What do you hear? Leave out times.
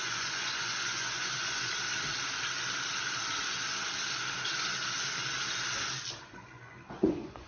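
Water tap running steadily into a sink.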